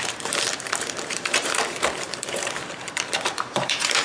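Plastic wrappers and packets crinkling as small wrapped items are handled and stuffed into a fabric pouch, in short, irregular crackles.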